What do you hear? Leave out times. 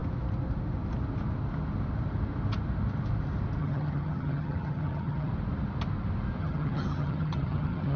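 Steady low cabin roar of an Airbus A350-900 on approach, heard from a window seat: the Rolls-Royce Trent XWB engines and the airflow over the fuselage. A few faint clicks sound over it.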